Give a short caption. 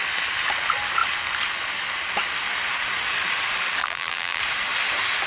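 Beef and vegetable skewers sizzling on a stone slab heated over a wood fire: a steady high hiss of frying juices with scattered sharp pops.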